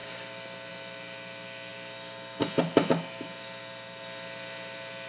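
Mains hum from a 1969 Plush P-1000S all-tube amp head with channel one turned up and nothing plugged in, a steady buzz of many even tones. It is channel one's noise, whose input leads run further than channel two's. A few light clicks come about halfway through as the control knobs are handled.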